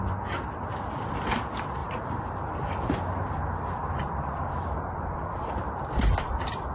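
A wooden storage-room door pushed shut with a single loud thud about five and a half seconds in, after a few small clicks and a lighter knock. A steady low hum runs underneath.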